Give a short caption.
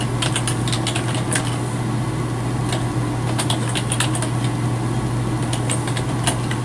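Typing on a computer keyboard.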